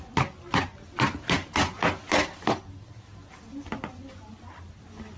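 A toddler's shoes stepping on a wooden floor: a quick run of about eight sharp clacks, roughly three a second, over some two and a half seconds, then a few faint steps.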